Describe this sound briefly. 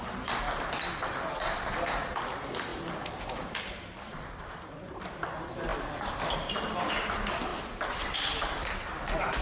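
Table tennis doubles rallies: the celluloid-type ball clicking back and forth off rubber-faced bats and the table, many quick hits in a row.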